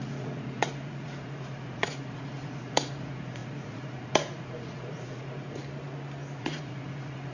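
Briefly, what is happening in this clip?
Plastic spoon stirring shredded cabbage and flour in a ceramic bowl, knocking against the bowl about a dozen times at uneven intervals. A steady low hum runs underneath.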